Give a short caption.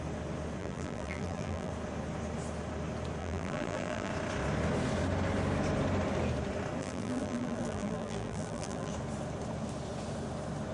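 Scania OmniCity single-decker bus heard from inside the saloon while under way: a steady engine and road drone.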